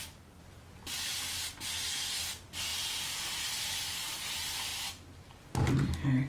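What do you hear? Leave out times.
Hand-held spray bottle misting water onto hair in long, steady hisses.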